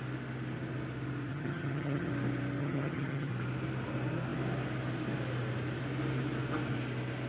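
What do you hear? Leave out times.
Volvo 140 excavator's diesel engine running steadily under load while the hydraulic arm digs the bucket into sand.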